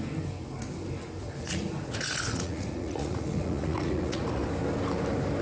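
A person eating a meal of rice and fish by hand: chewing with a few small clicks and crunches, the loudest a short crunch about two seconds in. A low rumble builds near the end.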